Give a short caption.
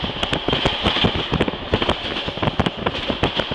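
Passenger train running along the track, heard from inside a carriage: a dense, crackling rattle of wheels on rails with a steady high hiss.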